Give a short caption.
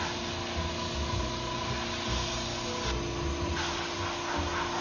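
A Paasche H single-action airbrush hissing steadily as it sprays thinned ink at about 25 PSI, with the steady hum of an Iwata Smart Jet compressor underneath.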